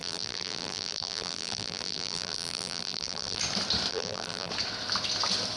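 Dogs snuffling and shifting about, with many small clicks and ticks. A sharp knock comes about a quarter of half a second in.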